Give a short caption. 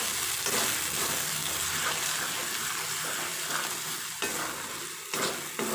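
Onions and ground spices sizzling in hot oil in a kadai while a spatula stirs and scrapes through them, with a few sharp clicks of the spatula on the pan. This is the masala being fried down after the spice powders go in.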